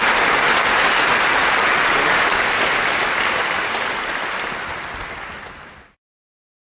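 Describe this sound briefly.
Concert-hall audience applauding.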